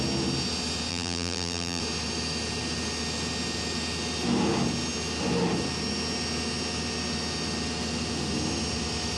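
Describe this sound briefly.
Backhoe's diesel engine running steadily.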